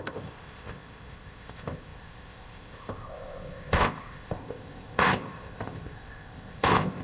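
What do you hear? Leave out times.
Diesel injector nozzle from a Komatsu PC200-6 engine spraying on a hand-lever pop tester.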